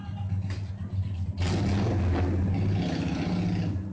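An engine running low and steady, with a loud rushing noise for about a second starting about one and a half seconds in.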